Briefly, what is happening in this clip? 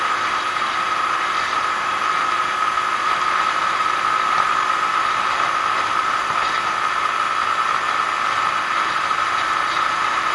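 Genuine Buddy 125 scooter's single-cylinder four-stroke engine running at a steady cruising speed: a constant, even-pitched drone over a steady rush of wind and road noise on a chest-mounted camera.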